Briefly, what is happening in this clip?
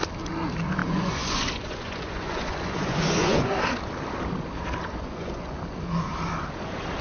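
Water splashing and sloshing as children thrash and swim in shallow river water, in several surges.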